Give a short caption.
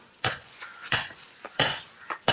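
Laterite block being trimmed with a double-bladed laterite-cutting axe.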